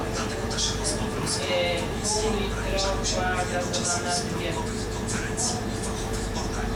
Srem, Hospital, snack bar - placing order
recorded in the back room of the hospital buffet, near a row of refrigerators, radio playing, shop assistant greats customers, owner places order for beverages.
województwo wielkopolskie, Polska, European Union